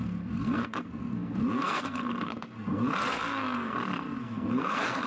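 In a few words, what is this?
car exhaust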